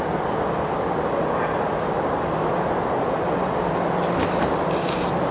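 Steady outdoor rumble of distant road traffic, with a faint low hum running under it. A few faint clicks come near the end.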